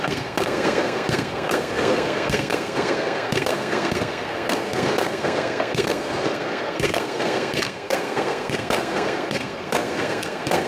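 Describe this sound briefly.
Zeus Fireworks 'Trojan Spirit' compound of four 25 mm, 25-shot firework cakes firing in quick succession.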